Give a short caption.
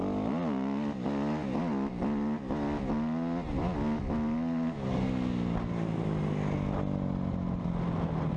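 2007 Kawasaki KX250F's single-cylinder four-stroke engine under way, revving up and dropping back again and again as it is throttled and shifted.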